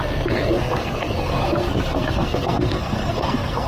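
Small waves lapping and slapping against a boat hull, an irregular run of light splashes and knocks over a low steady rumble.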